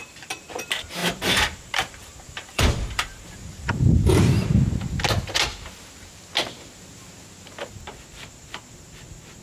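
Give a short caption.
Scattered taps, clicks and knocks of hands-on construction work.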